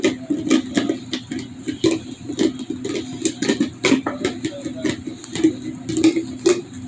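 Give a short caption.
A German Shepherd licking inside an empty plastic peanut butter jar.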